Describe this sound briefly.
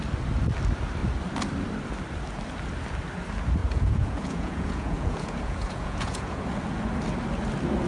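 Footsteps walking along a partly snowy road, with a low, uneven wind rumble on the microphone.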